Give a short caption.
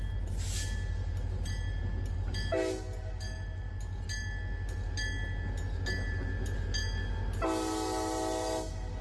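Diesel locomotive horn of a CSX GP40-2 sounding four blasts, long, long, short, long: the grade-crossing signal. Underneath are the low rumble of the train and a bell ringing steadily.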